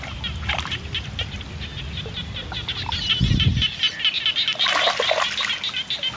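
Shallow water sloshing and splashing as a person wades and pulls plants up out of the water, with a heavier splash about three seconds in and more splashing soon after. Small birds chirp in the background.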